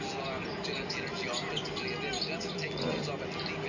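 Basketball game broadcast audio: the ball dribbling on the court amid many short, sharp sounds of play, with a commentator's voice low underneath.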